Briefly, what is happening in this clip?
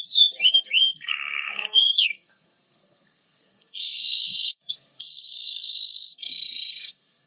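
Domestic canary singing: phrases of fast rolling trills and runs of sliding whistled notes, with short pauses between phrases.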